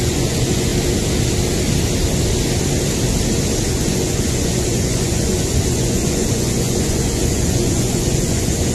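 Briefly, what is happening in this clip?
Overhead high-pressure misting system spraying a fine fog: a steady, even hiss over a low machine hum with a faint constant tone, unchanging throughout.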